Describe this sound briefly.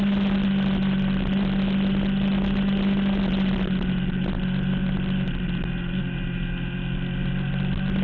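Motorcycle engine heard onboard at speed.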